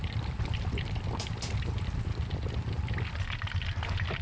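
Fish frying in oil in an iron karahi: a steady bubbling sizzle with scattered sharp crackles, over a constant low rumble. It is the second fry, on a low flame, to drive the water out of the fish.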